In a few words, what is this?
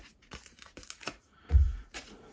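plastic packaging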